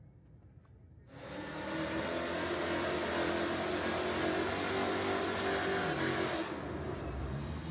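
A Ford Mustang's engine rumbles low, then suddenly revs hard about a second in and holds at high revs for about five seconds. Near the end it drops back to a lower rumble.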